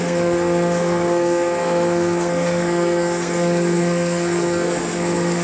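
Hydraulic metal scrap baler's pump unit running: a steady hum with a brief dip about one and a half seconds in.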